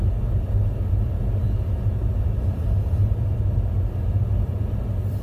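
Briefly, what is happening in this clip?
Steady low rumble of car road and engine noise heard inside the cabin, with the tyres running on a snow-covered road.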